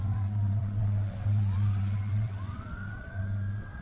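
Emergency-vehicle sirens wailing: several slow rising and falling tones that overlap, one climbing and holding high near the end, over a steady low hum.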